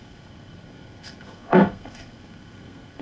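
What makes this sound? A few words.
dartboard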